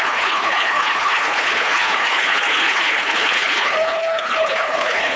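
Audience clapping steadily, with a few held tones over the clapping; the clearest begins about four seconds in.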